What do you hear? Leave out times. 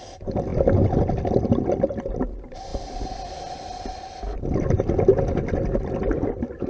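Scuba diver breathing through a regulator underwater: a short hissing inhale.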